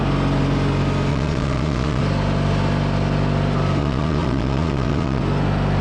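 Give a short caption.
John Deere 420 garden tractor's engine running steadily under load as its front blade pushes a pile of gravel.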